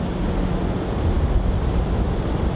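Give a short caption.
Ocean surf breaking and washing up the beach in a steady, surging wash.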